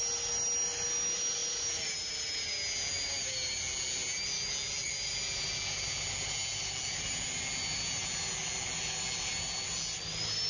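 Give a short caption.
Handheld electric angle grinder running continuously while grinding at the cast cement along the edges of a fibreglass loster mould. Its high whine sags in pitch each time the disc bites into the material and rises again as it eases off, several times over.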